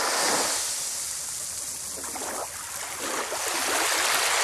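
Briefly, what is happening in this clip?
Small waves washing over shallow sand and coral.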